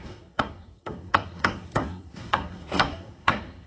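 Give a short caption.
Hammer driving nails into a wall being put up.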